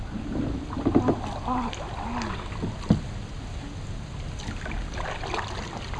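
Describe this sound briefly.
Canoe paddling on a river: the paddle works through the water over a steady low wash, with a few short sharp knocks of the paddle against the canoe's hull.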